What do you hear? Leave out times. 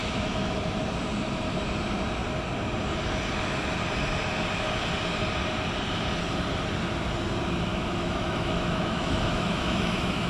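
Boeing 737-800's CFM56-7B turbofan engines running at taxi power as the airliner taxis past: a steady jet whine over a rumble, holding several pitches at once.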